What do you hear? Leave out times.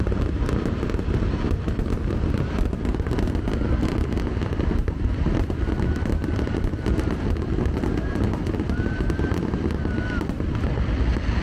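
Aerial fireworks display going off in a dense, continuous barrage of booms and crackles.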